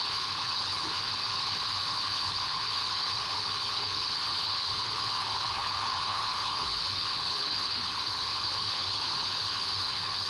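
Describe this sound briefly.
A steady, loud hiss that holds unchanged throughout, with no distinct events.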